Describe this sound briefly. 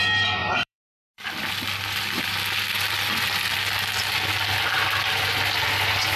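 Hot oil sizzling steadily in a steel wok as a tempering for a bean curry is fried, with a metal spatula scraping and clinking against the pan now and then.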